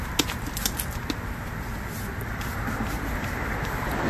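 A few light plastic clicks in the first second or so as the pump head of a hand-pump sprayer bottle is fitted and screwed down, over steady low background noise.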